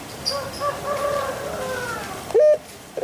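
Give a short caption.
Puter pelung, a long-calling breed of Barbary dove (Streptopelia risoria), calling.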